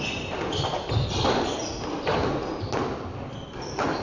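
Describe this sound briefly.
Squash rally: the ball's repeated sharp thuds off racquets and the court walls at an irregular pace, each echoing in the enclosed court, with short high squeaks in between.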